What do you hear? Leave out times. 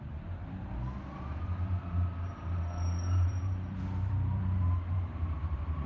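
Class 144 Pacer diesel multiple unit pulling away from the platform: its underfloor diesel engines rev up under load with a deep hum and a rising whine, getting louder as it accelerates past.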